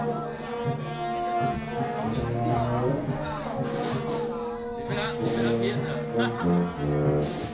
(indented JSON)
{
  "title": "he Affiliated Senior High School of National Chi-Nan University, Taiwan - Many students practice",
  "date": "2016-03-27 15:36:00",
  "description": "orchestra, Many students practice",
  "latitude": "23.97",
  "longitude": "120.95",
  "altitude": "437",
  "timezone": "Asia/Taipei"
}